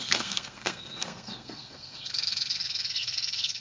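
Bird calls: a few short high chirps and a sharp click early on, then a rapid, buzzy, high-pitched chattering call from about halfway through.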